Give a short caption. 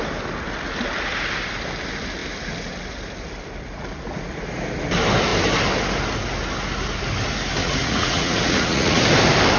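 Small sea waves washing in among shoreline rocks.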